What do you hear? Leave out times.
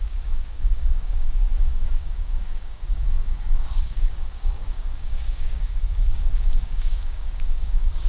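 Low, uneven rumble of wind buffeting the camera microphone outdoors, with a few faint rustles in the grass.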